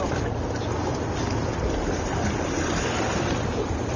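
Steady wind noise on the microphone with waves washing against the side of a small boat.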